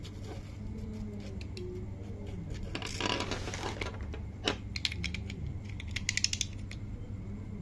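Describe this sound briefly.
Plastic handling sounds from a toy spinning-top launcher and its toothed plastic ripcord: scattered clicks and several short rasps.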